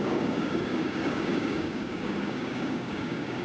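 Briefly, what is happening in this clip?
Freight train of container wagons running through the station: a steady rumble of wheels on rail.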